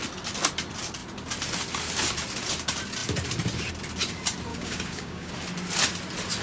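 Scattered light knocks and rustles as Chihuahuas move about in wire crates and bare feet shift on a plastic tarp, with a faint low hum through the middle.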